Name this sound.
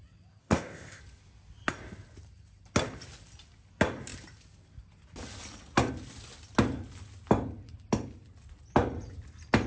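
hand tool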